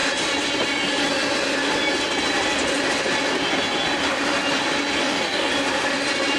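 Freight train of tank cars rolling past: a loud, steady noise of steel wheels on rails, with several thin steady tones ringing over it.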